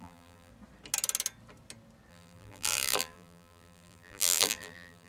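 Socket ratchet wrench clicking in three quick runs, about a second and a half apart, as its handle swings back between strokes while running a nut onto a sway bar end link.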